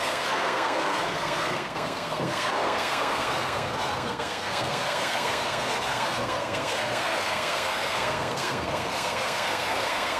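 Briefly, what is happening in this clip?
Hydrodemolition robot's high-pressure water jet blasting concrete: a loud, steady hissing rush.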